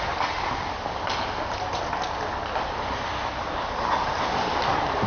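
Ambient noise of a hockey game in play: a steady wash of scraping and crowd noise, with a few scattered sharp clicks and knocks.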